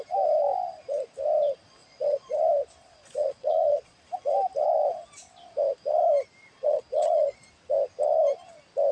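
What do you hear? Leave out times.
Spotted doves cooing.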